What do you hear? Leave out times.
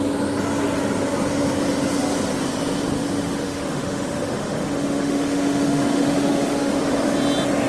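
JCB JS205 tracked excavator running steadily.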